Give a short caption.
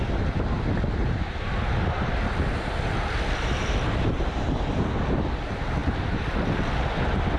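Steady wind noise buffeting the microphone of a cyclist's action camera at riding speed on a windy road ride.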